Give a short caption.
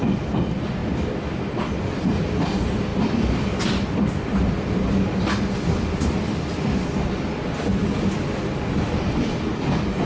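Taiwan Railways Fu-Hsing passenger train heard from inside a coach: steady rumble of wheels running on the rails.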